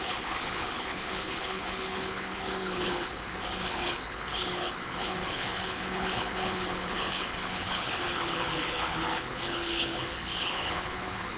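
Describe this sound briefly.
Foredom flexible-shaft rotary carver running, its burr grinding into the wood of a small carved bear with a steady rasping. The motor's hum dips and rises in pitch as the burr bites in and eases off.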